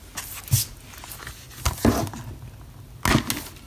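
Plastic DVD case being handled, with a few light clicks and knocks, then one sharp plastic snap near the end as the case is popped open.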